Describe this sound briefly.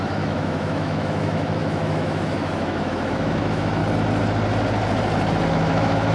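Branson 4720 compact tractor's diesel engine running steadily as the tractor drives across the yard.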